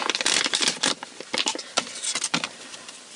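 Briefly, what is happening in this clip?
Crinkling and rustling of a foil blind-bag packet with light clicks and rattles of small plastic pieces as fingers dig out a figure's round plastic base.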